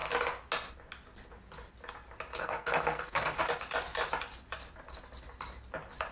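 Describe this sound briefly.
Metal spoon beating besan (gram-flour) batter in a glass bowl, clinking and scraping fast against the bowl's sides.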